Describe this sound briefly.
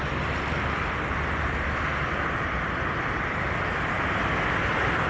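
Road traffic on a multi-lane avenue: a steady rush of tyres and engines that slowly grows louder.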